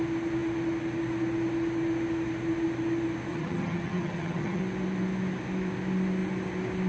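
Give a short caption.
Jet airliner cabin noise during taxi: a steady engine and ventilation hum.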